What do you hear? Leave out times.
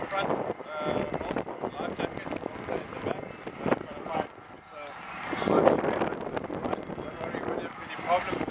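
A man talking, with wind on the microphone.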